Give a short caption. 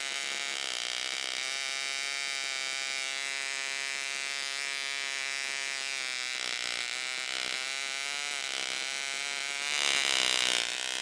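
1973 Fox 29 glow-plug model engine running unmuffled on a test stand, spinning a 9x6 propeller at about 7,500 to 8,000 rpm: a loud, high-pitched buzz whose pitch wanders as the high-speed needle valve is adjusted.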